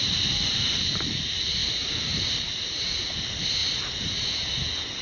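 Steady high-pitched insect buzzing, with faint rustles and clicks of camping gear being handled during packing up.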